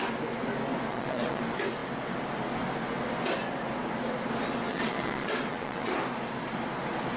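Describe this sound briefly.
Drywall knife tapping and scraping against the wall while setting-type joint compound is packed into a gap at the base of the wall.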